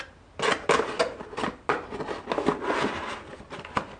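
Cardboard packaging being handled, as the insert is pulled out of a cardboard box. There are a few sharp knocks and taps in the first two seconds, then a scraping rustle of card against card.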